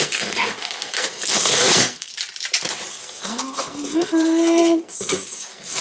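A cardboard shipping box being torn open: the cardboard crinkles and rips, with a loud tearing burst about one and a half seconds in and a few lighter rustles later.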